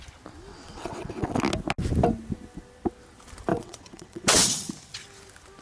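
Rustling and knocks of a shotgun being handled close to the microphone, with a faint insect-like buzz. A loud sharp burst of noise stands out about four and a half seconds in.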